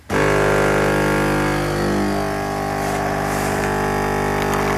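Philips EP1220-series bean-to-cup espresso machine's water pump starting suddenly and running with a steady hum while it pushes water through the coffee puck to brew an espresso.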